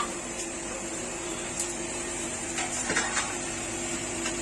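Steady hum of a rolled-ice-cream cold-plate freezer, with a few short scrapes and taps of a metal spatula on the frozen plate around the middle.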